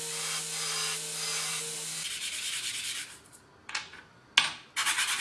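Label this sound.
power tools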